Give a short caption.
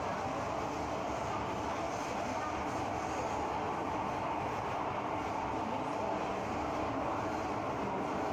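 Cabin noise of an MTR M-Train running on the Tsuen Wan Line: a steady rumble of wheels on track and traction motors.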